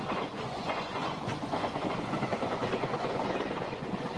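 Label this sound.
freight train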